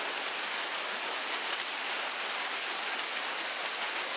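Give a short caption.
Heavy hail and rain pelting the deck, roofs and yard in a dense, steady clatter and hiss.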